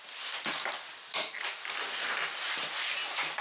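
Rustling with a series of sharp clicks and knocks, the handling sounds of a door being unlatched and opened.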